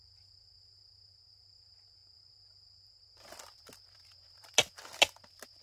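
A steady, high-pitched insect drone from the forest. About halfway through, rustling on dry leaf litter and footsteps begin, with two sharp knocks half a second apart near the end, the loudest sounds here.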